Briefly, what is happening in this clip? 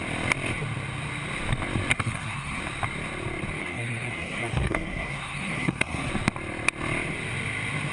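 Motocross bike engine heard from the bike itself, revving up and down with the throttle as it is ridden hard round a dirt track. The engine briefly eases off a couple of times, with scattered knocks and clatter from the bike over the bumps.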